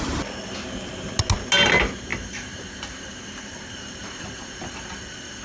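Frying pan clicking and clattering against a gas stove's burner grate: two sharp knocks, then a short ringing metal clatter about one and a half seconds in.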